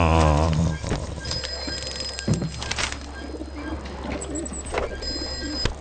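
A man's drawn-out hum sliding down in pitch, fading out about half a second in, followed by faint small clicks and rustles.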